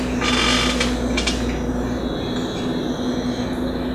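Lecture-room background: a steady low electrical hum, with a brief scratchy rustle about half a second in and a couple of faint clicks.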